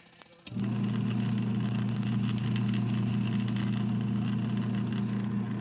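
Mini portable washing machine's wash motor starting up about a second in and turning the plastic pulsator with a loud, steady hum, then stopping near the end. This is one of the alternating forward-and-reverse turns of its wash cycle.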